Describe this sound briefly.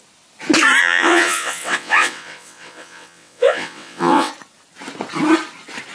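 Small dog and cat tussling and crying out.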